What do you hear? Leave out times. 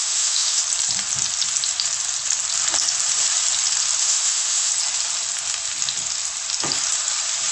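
Grated turnip and egg patties sizzling steadily in shallow oil in a non-stick frying pan, with small crackles throughout. A few soft scrapes of a spatula come as the patties are turned over.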